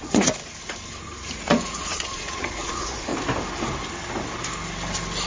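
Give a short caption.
Goats eating fresh-cut grass: chewing, crunching and rustling of the fodder in short clicks and crackles.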